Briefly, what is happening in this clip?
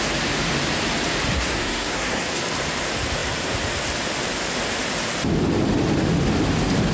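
Heavy thunderstorm rain pouring steadily, with thunder rumbling.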